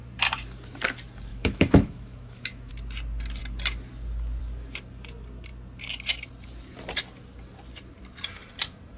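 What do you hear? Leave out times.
Plastic shell and click-cover parts of a Logitech G Pro X Superlight mouse being handled and fitted together by hand.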